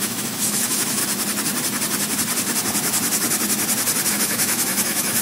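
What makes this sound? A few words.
drawing on paper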